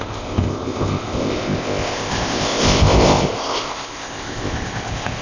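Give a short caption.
Sea waves breaking and washing ashore in irregular swells.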